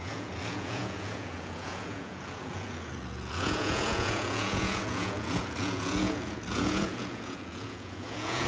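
Monster truck's V8 engine running and revving hard in repeated rising and falling bursts, louder from about three seconds in.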